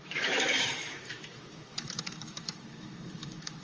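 Typing on a laptop keyboard: irregular quick keystroke clicks that start about two seconds in, after a short breathy burst of noise near the start.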